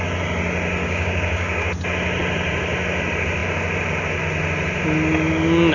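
HF amateur radio transceiver's speaker giving a steady hiss of band static, with a low hum under it. The hiss drops out briefly twice, just after the start and about one and a half seconds in, and a low steady tone comes in near the end.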